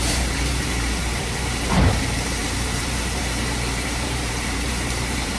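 Diced chicken frying in a pan on a gas burner: a steady low hum and hiss, broken by one short thump about two seconds in.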